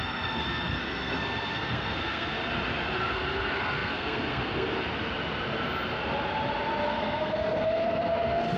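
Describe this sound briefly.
São Paulo Metro fleet G electric train running.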